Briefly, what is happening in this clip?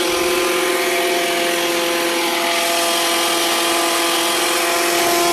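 Craftsman benchtop thickness planer running with a steady whine while it planes a reclaimed shiplap board.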